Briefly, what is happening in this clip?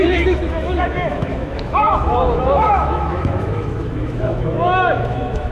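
Voices calling and shouting during a football match, in scattered bursts, with a few sharp thuds of the ball being kicked.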